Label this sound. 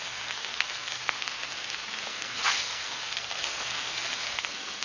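dog chewing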